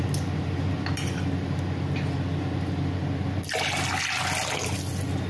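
Water poured from a glass jug into a glass bowl of curd and gram-flour batter, starting suddenly about two-thirds of the way in and tapering off, over a faint steady hum.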